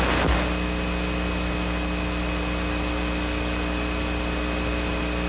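Steady low electrical mains hum with faint hiss, and a small click about half a second in.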